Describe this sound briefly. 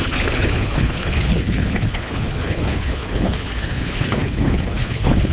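Wind buffeting the bike-mounted camera's microphone as a mountain bike rides fast down a dirt trail, with the steady rumble of the tyres on dirt and frequent clicks and rattles from the bike over bumps.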